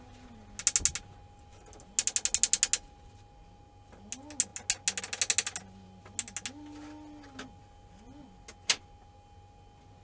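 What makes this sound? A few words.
floorboards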